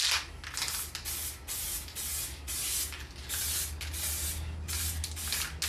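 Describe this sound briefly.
Air spray gun spraying enamel paint in hissing bursts.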